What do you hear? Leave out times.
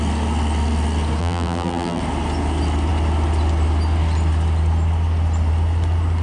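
Heavy diesel trucks passing close and pulling away, their engines running with a steady low drone.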